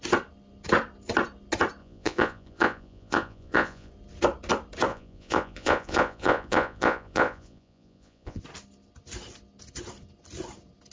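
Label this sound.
knife chopping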